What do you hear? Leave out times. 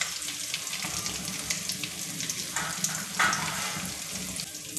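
Indian mackerel pieces shallow-frying in oil in a kadai.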